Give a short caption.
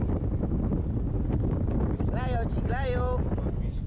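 Wind rushing past an open window of a moving combi minibus, buffeting the microphone over the van's road and engine noise.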